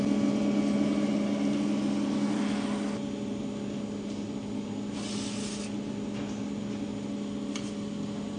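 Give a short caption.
Pangoo Jet A3 UV flatbed printer running a print job.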